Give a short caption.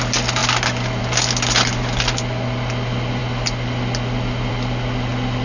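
Plastic packaging crinkling and tearing, and a thin aluminium noodle bowl clicking as it is handled, as a foil-pot instant noodle kit is unwrapped and emptied.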